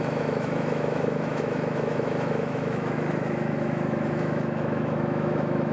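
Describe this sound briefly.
Stiga Park 220 ride-on mower: a few clicks and knocks.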